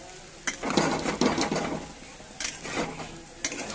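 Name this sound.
spatula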